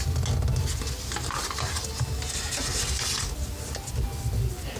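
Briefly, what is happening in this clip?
A square of colour paper being folded and creased by hand: faint, scattered rustles and crisp little crackles of the paper, with a few soft taps against the desk.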